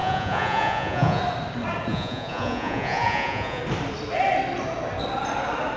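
A volleyball rally in a large gym hall: the ball is struck and hits the hardwood floor, with a sharp hit about a second in. Players shout calls to each other throughout.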